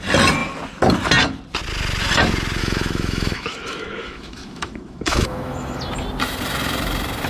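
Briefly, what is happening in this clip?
Wooden boards knocking and clattering as lumber is handled and laid out on a wooden deck: a string of separate knocks.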